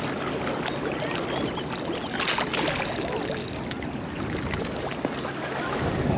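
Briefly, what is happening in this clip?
Small lake waves lapping and splashing at the shore, with wind gusting on the microphone.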